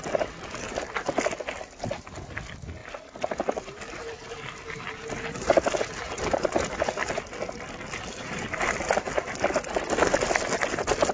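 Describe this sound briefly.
Bicycle riding over a rough, wet gravel track: tyres crunching and the bike rattling over loose stones in uneven surges, with water splashing up from the puddles.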